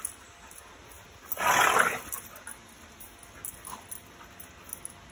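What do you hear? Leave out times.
Two dogs play-fighting, with about five short bursts of play growling and yipping.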